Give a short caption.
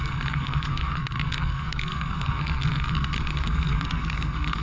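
A vehicle travelling along a rain-soaked street: a steady low engine and road rumble that swells a few times. Many small, scattered ticks of raindrops land close to the microphone.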